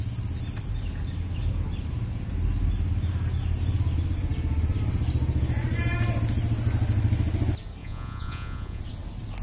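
An engine idling with a steady low hum, cutting off suddenly about seven and a half seconds in. A brief higher call is heard about five and a half seconds in.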